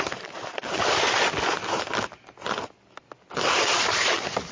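Rustling and scraping handling noise: a sharp knock at the start, then two long bursts of scraping, with a near-silent gap in the middle.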